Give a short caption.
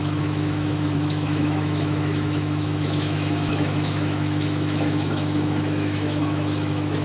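Aquarium air stone bubbling, a steady fizz of bursting bubbles over a steady low hum.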